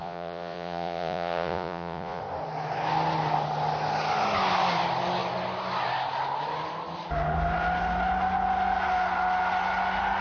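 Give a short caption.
Turbocharged four-cylinder hot-hatch engines revving and holding high revs while the cars drift, with tyres skidding.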